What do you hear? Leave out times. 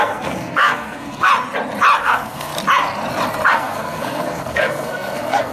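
Several small terriers barking and yapping excitedly, many short, sharp barks in quick succession.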